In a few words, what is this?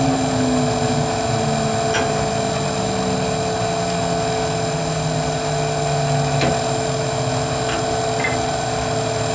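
wood lathe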